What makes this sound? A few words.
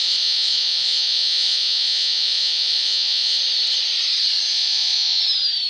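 angle grinder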